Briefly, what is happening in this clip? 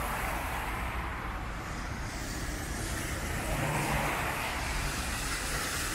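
Road traffic on wet asphalt: cars passing close by, their tyres hissing on the wet road over a steady low rumble.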